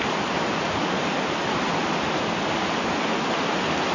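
Rushing water of a mountain trout creek running high and fast in flood, a steady even rush.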